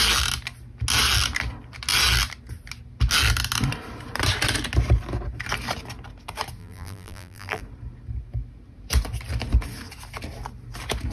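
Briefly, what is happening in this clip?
Adhesive tape runner (a snail-type runner) pulled across card stock in short strokes, each a brief scratchy, ratcheting zip.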